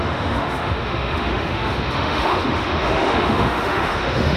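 Military fighter jet's engines, a steady rushing roar as the jet flies low over the runway to land, growing a little louder near the end.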